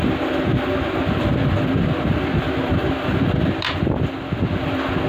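A fan running steadily, with low rumbling buffets underneath. About three and a half seconds in there is a single light knock as a screwdriver is set down on the wooden table.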